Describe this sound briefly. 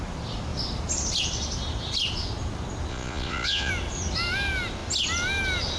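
Small birds chirping.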